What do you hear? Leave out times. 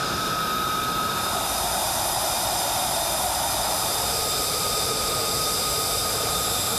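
Lockheed Martin F-35A Lightning II's Pratt & Whitney F135 turbofan running at ground idle: a steady jet whine with several high tones held over a rushing hiss.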